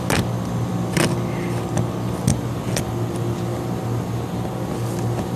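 A few sharp knocks and taps from a camera phone being handled and set in place, the loudest less than half a second in, over a steady low machine hum.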